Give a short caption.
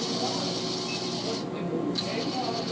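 Claw machine running.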